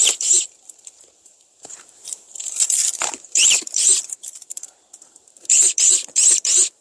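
Pruned Japanese apricot branches and twigs rustling and scraping in short bursts: once at the start, a longer run around the middle, and four quick ones near the end.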